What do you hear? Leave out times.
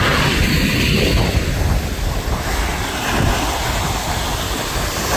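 Small surf washing up onto a sandy beach, with wind rumbling on the microphone.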